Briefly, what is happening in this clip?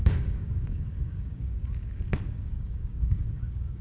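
Aerial firework shells bursting.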